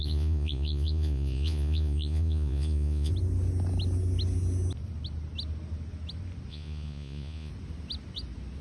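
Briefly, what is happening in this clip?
Baby chicks peeping.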